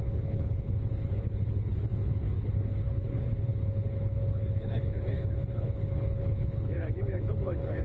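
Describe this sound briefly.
Steady drone of a C-130 Hercules's turboprop engines heard inside the cargo hold.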